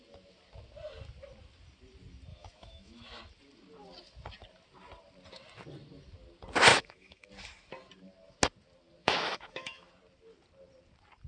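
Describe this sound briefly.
Five-week-old German Shepherd puppies playing rough, with many short growls and whines.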